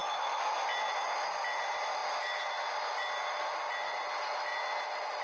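Model diesel locomotives in Southern Railway paint rolling past close by: a steady whir of motors and gearing with wheels running on the rails, under a faint high whine and a short chirp that repeats about every three-quarters of a second.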